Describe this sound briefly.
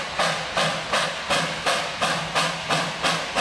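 Narrow-gauge 2-6-2T steam locomotive 12A working hard up a steep 1 in 30 grade after restarting from a stall on slippery rails.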